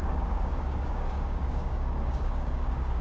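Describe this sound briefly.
Steady low engine drone and tyre and road noise inside the cab of an Iveco Daily van driving along at an even pace.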